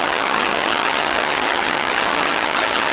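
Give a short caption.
Waterfall: water cascading down a rock face, a steady, unbroken rushing.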